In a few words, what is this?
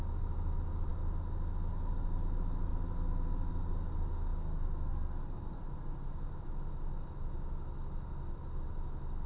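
truck engine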